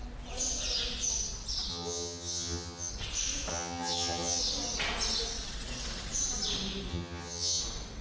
L-Mnajdra temple, Malta - sparrows under tent
L-Mnajdra temple, Malta, the place is covered by a big tent, which protects not only the temple against erosion, but also gives shelter to many sparrows.
(SD702, DPA4060)
Qrendi, Malta